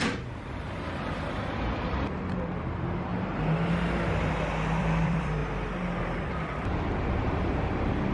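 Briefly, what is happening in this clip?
City street traffic.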